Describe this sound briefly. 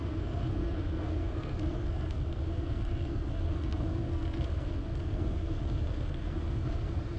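Steady rumble of wind on the microphone and tyre noise from a bicycle being ridden, with faint light ticks now and then.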